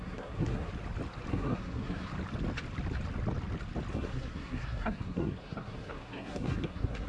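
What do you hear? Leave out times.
Wind buffeting the microphone over the rush and slap of water along the hull of a small wooden sailing dinghy under way, with a few light clicks.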